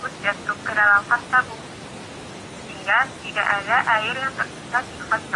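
A woman's voice speaking, thin and tinny as if heard over a telephone line.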